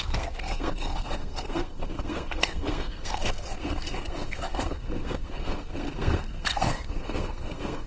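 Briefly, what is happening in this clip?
Close-miked crunching and chewing of freezer frost, soft snowy ice eaten by the mouthful, as a dense run of small crackling crunches.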